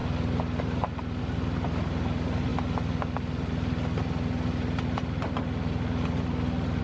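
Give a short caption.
A 7¼-inch gauge miniature diesel-outline locomotive running at a steady speed: a constant engine drone with a steady hum, and now and then short clicks and knocks from the wheels on the track.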